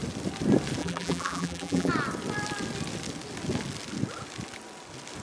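Outdoor background of indistinct people's voices with a few short bird calls scattered through it.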